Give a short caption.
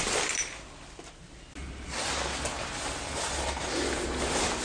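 A bunch of keys jangling and scraping in a door lock, in several bursts mixed with rustling and handling noise.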